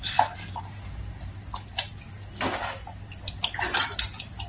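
Metal spoon stirring thick, wet spice gravy in an aluminium pot: a few faint, squelching swishes and light scrapes against the pan, the strongest about halfway through and near the end.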